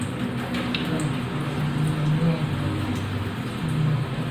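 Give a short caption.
Wet handling sounds of raw squid being cleaned by hand over steel colanders at a kitchen sink.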